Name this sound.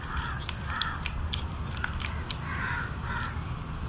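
paper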